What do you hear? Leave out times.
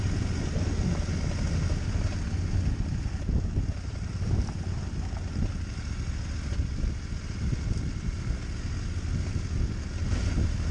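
Adventure motorcycle engine running steadily under way on a gravel track, heard from the bike's own camera, with wind rushing over the microphone.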